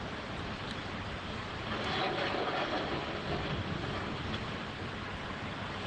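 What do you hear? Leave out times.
Construction machinery running steadily.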